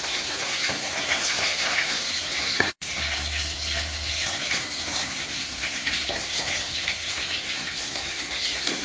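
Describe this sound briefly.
Fish frying in a wok of hot oil.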